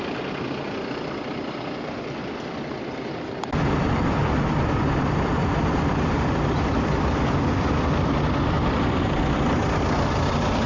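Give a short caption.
Heavy diesel engine of a Peterbilt 389 dump truck idling steadily.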